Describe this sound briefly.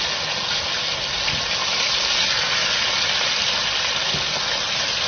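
Pork chops sizzling steadily as they fry in a ridged grill pan, with a few sharp clicks of a metal fork against the pan as the chops are turned.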